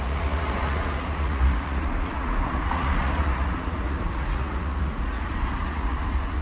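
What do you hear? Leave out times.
Street traffic: a car passing on the road.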